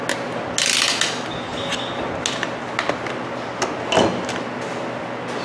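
Hand handling of a plastic multimeter and small tools: a quick run of rattling clicks about half a second in, then scattered single clicks and a knock, over a low steady room hum.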